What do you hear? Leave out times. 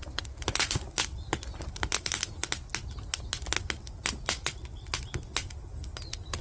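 Wood fire crackling in a washing-machine-drum fire pit.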